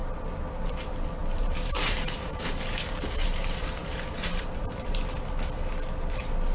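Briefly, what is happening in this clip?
Light handling noise: scattered crinkles and rustles.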